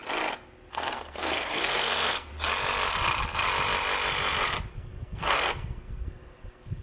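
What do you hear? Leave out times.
NRT PRO TR-83DC 21 V cordless reciprocating saw run with no load in a series of trigger pulls: several short bursts.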